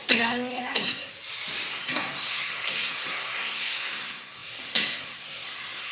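Bean sprouts stir-frying in a hot wok with a steady sizzle, as a metal spatula scrapes and knocks against the wok about four times.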